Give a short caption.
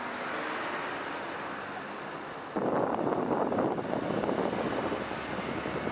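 Highway traffic going by.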